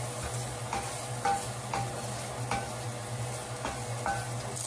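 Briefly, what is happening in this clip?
Sliced onions and green onions stir-fried with a wooden spatula in a hot nonstick pan.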